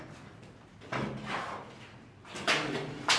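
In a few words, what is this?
door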